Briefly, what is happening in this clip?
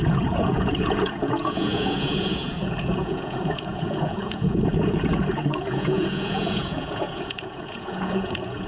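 Scuba diver breathing through a regulator underwater.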